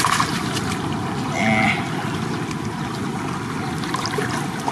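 Crackling rustle of dry straw at the start, then a steady outdoor hiss with one brief, short pitched call about two seconds in.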